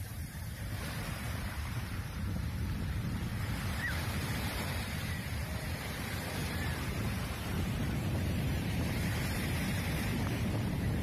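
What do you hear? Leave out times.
Small waves breaking and washing up a sandy beach, surging and easing, with wind buffeting the microphone.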